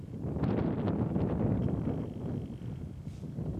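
Wind buffeting the camera's microphone: a gusty low rumble that swells about half a second in and stops abruptly at the end.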